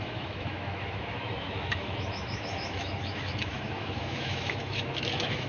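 A small bird chirping outdoors: a quick run of short, high chirps starting about two seconds in, over a steady low hum. A couple of sharp clicks stand out, the loudest near the end.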